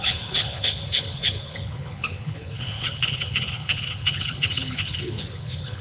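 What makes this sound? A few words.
animal calls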